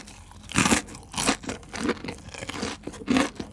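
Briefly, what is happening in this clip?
Close-miked chewing of crispy boneless fried chicken, with small crunches throughout.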